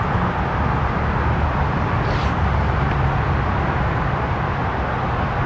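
Steady outdoor background noise: an even low rumble with a hiss above it and no distinct event.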